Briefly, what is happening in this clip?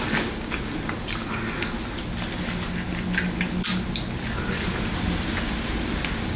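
Someone eating sauce-coated seafood boil: crab and shrimp shells cracked and pulled apart by hand, with chewing and biting.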